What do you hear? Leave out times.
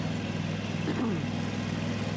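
Riding lawn tractor's engine running steadily while mowing, its hum pulsing with an even throb and growing slightly louder as the tractor comes closer.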